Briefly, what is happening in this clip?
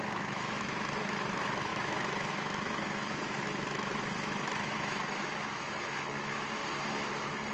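Air ambulance helicopter's turbine engines and main rotor running steadily on the ground just before lift-off.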